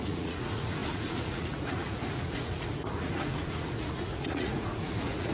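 Hot caramel sizzling steadily in a steel pot as boiling cream is poured in and stirred with a wooden spoon, with a couple of faint knocks of the spoon about three seconds in and again a little later.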